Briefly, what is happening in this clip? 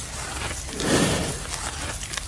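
A resting buffalo chewing the cud.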